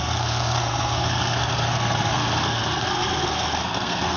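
Diesel engine of an Al-Ghazi farm tractor running steadily while pulling a tillage implement.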